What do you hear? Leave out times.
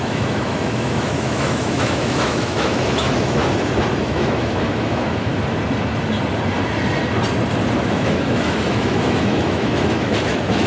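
Loaded freight train of covered steel coil cars rolling past.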